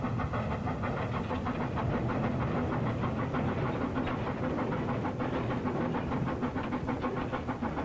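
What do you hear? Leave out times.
Narrow-gauge steam locomotive running along the line, its exhaust chuffing in a quick, even rhythm.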